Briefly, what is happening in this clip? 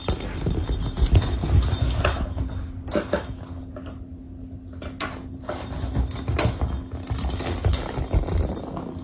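Shiba Inu's paws padding and claws clicking across the floor and tatami, with a small toy ball being knocked about as the dog and a kitten go at it. It comes in two spells of scuffling and clicks.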